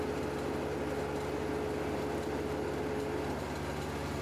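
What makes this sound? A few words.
combine harvester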